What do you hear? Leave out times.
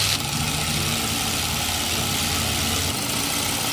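A click from a bench power supply's switch.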